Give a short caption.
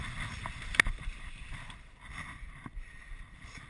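Dog sled moving over snow: the runners hiss and scrape steadily.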